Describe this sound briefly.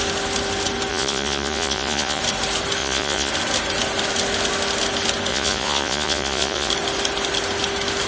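Paper slitting machine for paper-cup stock running, unwinding a parent roll of white paper and rewinding it into narrower slit rolls. It makes a steady mechanical whir with a constant hum tone throughout.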